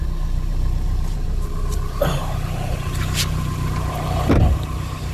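A small four-cylinder car engine idling quietly, with a car door shut hard once about four and a half seconds in, the loudest sound.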